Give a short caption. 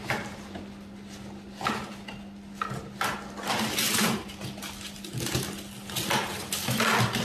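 Soft scraping and rustling of wrapping cane being pulled tight and wound around the boiled willow base sticks of an oval basket base, with the rods rubbing and knocking lightly.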